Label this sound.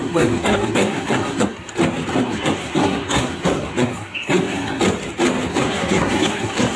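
hand saw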